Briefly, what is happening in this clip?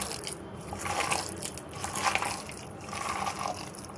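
A hand squeezing and kneading a wet mixture of gram flour (besan) and chopped onion in a steel bowl.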